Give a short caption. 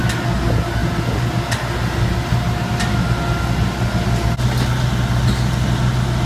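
Long-reach demolition excavator's diesel engine running steadily while its grab breaks stone from a masonry gable.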